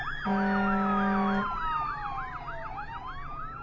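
Emergency vehicle siren: a fast yelp rising and falling three to four times a second over a slower wail that sweeps down and then back up. A steady horn blast starts about half a second in and lasts about a second.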